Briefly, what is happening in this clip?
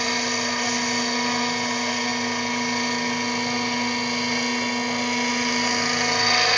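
Align T-Rex 600 radio-controlled helicopter running at a steady pitch, its rotor and drive giving an even whine, as it lifts off and hovers.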